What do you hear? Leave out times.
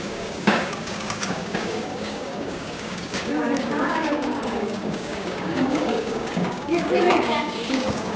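Indistinct chatter of several people in a large room.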